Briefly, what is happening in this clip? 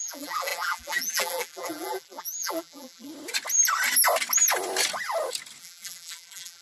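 Eurasian red squirrels calling at each other in a dominance dispute: bursts of short, harsh chattering calls that drop in pitch, each topped by a thin high squeak.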